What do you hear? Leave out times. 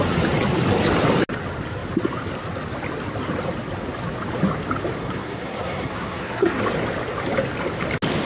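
Rushing stream water, a steady noise whose level and tone change abruptly a few times.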